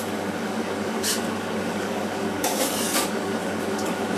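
Steady low machine-like hum of room background, with short bursts of hiss about one and a half seconds in and near the start, and a longer one around three seconds in.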